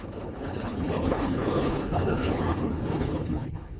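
Old Otis elevator car riding up from the basement: a steady low rumble and rattle of the moving car, building over the first couple of seconds and easing off near the end.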